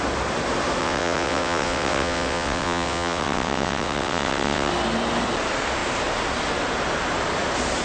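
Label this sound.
traffic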